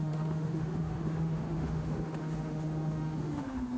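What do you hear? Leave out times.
Jet ski engine running steadily at speed, over a rush of wind and water.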